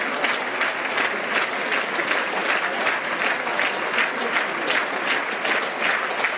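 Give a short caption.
A large theatre audience applauding, a dense, steady ovation of many hands clapping at a curtain call.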